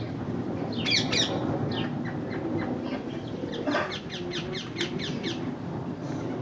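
Rose-ringed parakeets chattering: a loud flurry of short chirps about half a second in, then a quick run of short, evenly spaced calls, about seven a second, through the middle.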